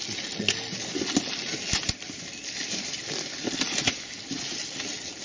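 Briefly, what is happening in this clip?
Crackling and rustling of dry leaf litter and undergrowth as people shift and move around, with many scattered sharp clicks over a steady high hiss.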